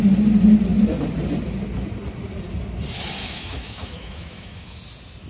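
Chikuho Electric Railway articulated tram 5001 passing close and running away along the track. Its low hum and wheel noise fade steadily. A high, even hiss comes in suddenly about halfway through.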